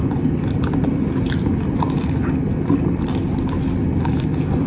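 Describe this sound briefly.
Close-up crunching and chewing as a man bites into a toasted, waffle-pressed beef sandwich.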